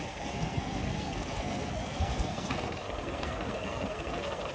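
Kubota M6040SU tractor's diesel engine running steadily.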